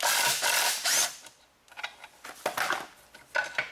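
Cordless impact driver hammering in two short bursts, backing a bolt out of a manual transmission case. A few light metal clicks and clinks follow about two and a half seconds in.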